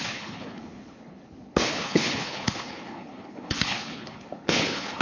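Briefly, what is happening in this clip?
Aerial fireworks shells bursting overhead.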